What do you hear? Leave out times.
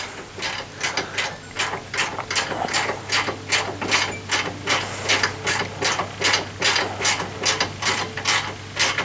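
Ratchet wrench clicking in a fast run of repeated strokes as nylon-insert lock nuts are snugged onto the bolts of a wall bed's stabilizing-rod pivots.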